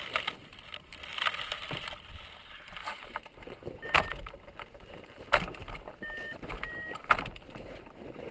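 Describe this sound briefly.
Handling noise on a hang glider's control-bar camera: irregular knocks and clicks as the glider is moved, dry grass brushing the microphone, and wind noise.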